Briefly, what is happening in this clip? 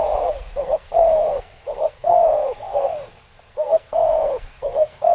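Spotted doves cooing.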